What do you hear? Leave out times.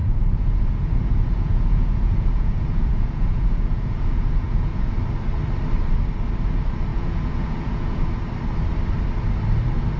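Cabin sound of a 2023 Tesla Model Y Performance electric car driving at road speed: a steady low rumble of tyres and road, with no engine note.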